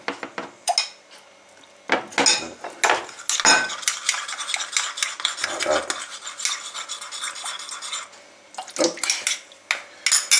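Metal teaspoons clinking and scraping against porcelain bowls as cornstarch is stirred into a soy-based sauce. There are scattered single clinks, with a spell of quick, steady stirring in the middle.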